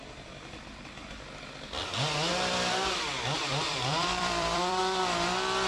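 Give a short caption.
Chainsaw revving in two long bursts, its pitch rising and falling as the throttle is worked.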